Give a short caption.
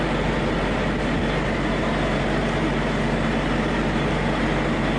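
Semi truck's diesel engine idling steadily.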